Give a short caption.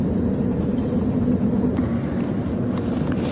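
Steady low outdoor rumble.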